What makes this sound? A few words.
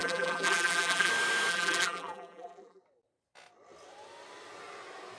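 hair dryer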